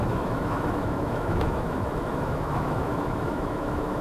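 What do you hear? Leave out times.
Car engine and road noise heard from inside the moving car, a steady hum whose engine note shifts slightly in pitch a couple of times.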